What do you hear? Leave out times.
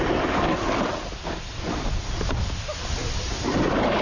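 Wind buffeting a helmet camera's microphone while riding a snowboard downhill, with the board scraping and hissing over the snow in surges.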